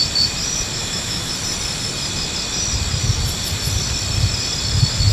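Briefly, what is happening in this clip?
Insects chirping outdoors.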